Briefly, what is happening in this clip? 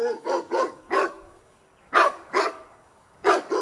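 A dog barking over and over in quick runs.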